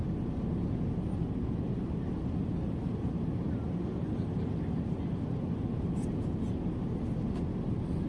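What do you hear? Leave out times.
Steady low rumble and hiss of a passenger airliner's cabin, unchanging throughout, with a few faint clicks.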